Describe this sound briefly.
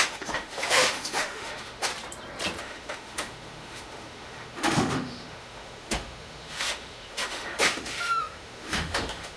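Irregular knocks, clicks and bumps of things being handled and a door or cupboard being moved.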